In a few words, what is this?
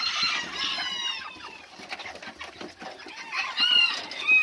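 chicken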